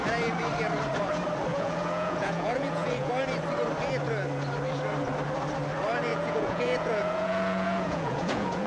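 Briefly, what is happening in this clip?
Ford Focus WRC rally car's turbocharged four-cylinder engine heard from inside the cockpit, revving hard under full acceleration. Its pitch climbs and drops back again and again as the driver shifts gears and lifts for corners.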